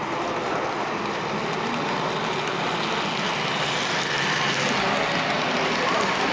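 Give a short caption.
HO scale model train passing close by.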